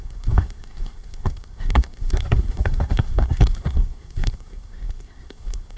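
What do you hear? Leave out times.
Handling noise from a handheld camcorder.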